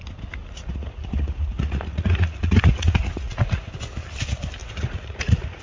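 Hoofbeats of a Tennessee Walking Horse mare moving across grassy ground under a rider: a run of dull, uneven thuds, loudest about two and a half seconds in.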